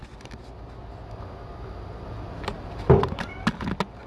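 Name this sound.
kitten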